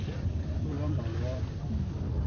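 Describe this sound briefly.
Steady low rumble of a car driving along a road, with wind buffeting the microphone and faint voices underneath.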